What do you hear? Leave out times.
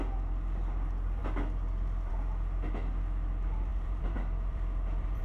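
Diesel railcar running along jointed track, heard from the driver's cab.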